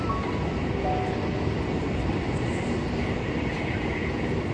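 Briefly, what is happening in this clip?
Steady rumble of a passenger train running at speed, heard from inside the carriage.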